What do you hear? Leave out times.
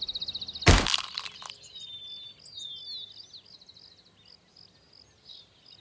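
Songbirds chirp and trill steadily in the background.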